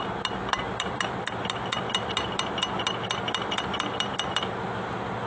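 Rapid light hammer taps, steel on steel, each with a short ringing clink, on the ball bearing around the splined shaft of a Kubota Bultra B16 tractor's front axle housing cover. They come about four to five a second and stop about a second before the end.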